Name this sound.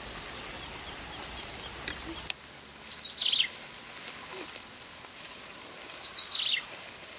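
bird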